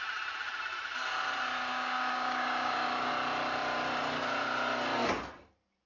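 Sieg X1 mini mill's motor and spindle running steadily, growing louder and fuller about a second in, then switched off about five seconds in and winding down quickly to silence.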